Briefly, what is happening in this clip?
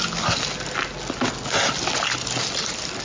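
Close-up wet chewing and lip-smacking while biting meat off a grilled rib, with many short sharp smacks and clicks.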